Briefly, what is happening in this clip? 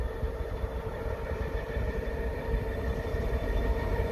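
A class 232 'Ludmilla' diesel locomotive approaches hauling a passenger train.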